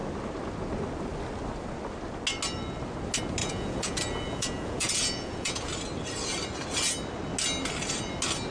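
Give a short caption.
Steady rain and wind noise.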